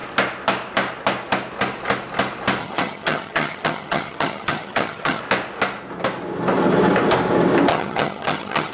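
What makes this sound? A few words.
power hammer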